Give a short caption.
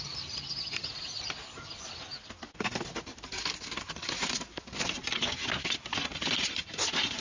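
Hand work with bamboo poles and a hoe.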